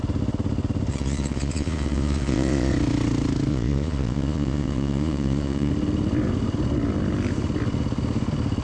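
Motocross bike engines idling, the nearest running with fast, steady firing pulses, and a second engine's note briefly rising and falling about three seconds in.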